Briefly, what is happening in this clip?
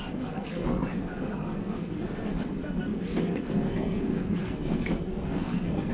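Steady running noise inside the cabin of a moving electric suburban train, with a faint drawn-out hum that slides slowly in pitch and scattered clicks from the running gear.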